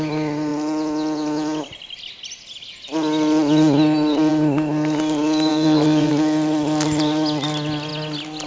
Lithuania, Utena, the flight of the bumblebee
microphone follows the bumblebee
4 June 2011, ~18:00